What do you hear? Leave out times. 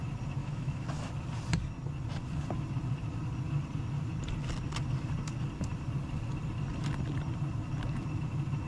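Gas furnace running, the steady low hum of its inducer (draft) motor, the unit reported as loud.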